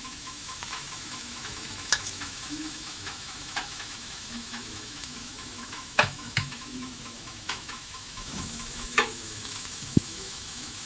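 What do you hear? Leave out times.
Shrimp and sausage skewers sizzling faintly on the ridged plate of an All-Clad electric grill: a steady hiss with scattered pops and crackles.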